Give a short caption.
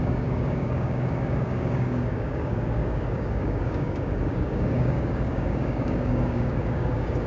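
Car being driven, heard from inside the cabin: a steady engine hum under tyre and road noise.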